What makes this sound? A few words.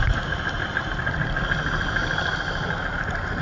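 underwater ambience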